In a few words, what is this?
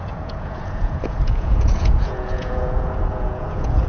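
wind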